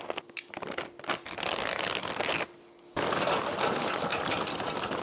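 Hardwood lump charcoal poured from its bag into a steel chimney starter, a rattling clatter of many small pieces. It breaks off briefly about two and a half seconds in, then runs on as a steadier, fuller pour.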